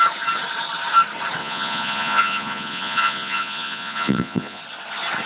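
CNC router spindle running at a steady high whine while its bit cuts into wood, with short repeated pulses as the cutter moves along the pattern. Two brief low thumps about four seconds in.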